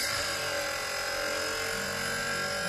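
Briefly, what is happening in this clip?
Oregon automatic saw-chain grinder sharpening a chain.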